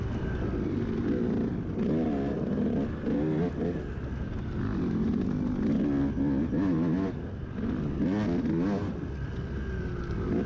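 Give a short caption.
Enduro dirt bike engine revving up and down over and over as the throttle is worked through a trail section.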